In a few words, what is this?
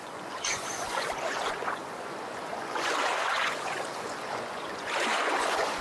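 water lapping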